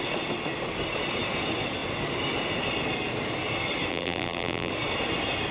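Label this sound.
freight train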